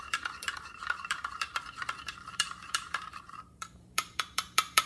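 A stirrer clinking rapidly against a glass beaker while a solid is stirred into water, the glass giving a faint ring under the clicks. The ringing stops a little after halfway, and a few louder, separate clinks follow.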